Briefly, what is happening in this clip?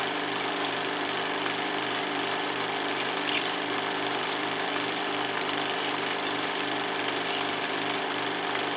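16mm film projector running steadily, its mechanism giving an even, continuous mechanical chatter.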